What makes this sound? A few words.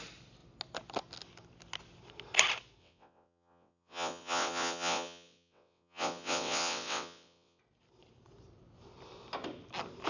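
hand tools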